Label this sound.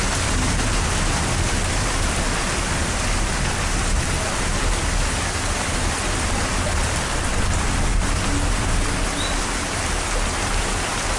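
thunderstorm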